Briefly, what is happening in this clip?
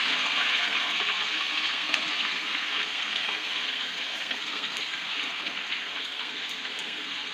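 Chicken pieces sizzling as they shallow-fry in hot oil in a nonstick pan, the sizzle fading slowly.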